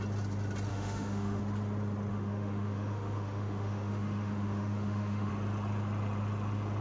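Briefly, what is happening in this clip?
Riding lawn mower's engine running steadily with a loud low drone, with a few sharp cracks now and then.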